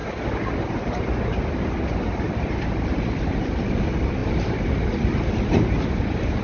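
Wind buffeting a phone's microphone, heard as a steady low rumble over outdoor street noise, with a few faint clicks.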